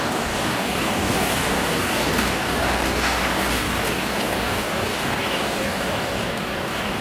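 The electric warning bell of a Czech level crossing (AŽD 97 system) ringing steadily while the barriers are down. Under it runs the low noise of road vehicles, and a car pulls up close near the end.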